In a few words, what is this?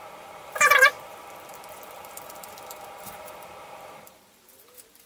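screwdriver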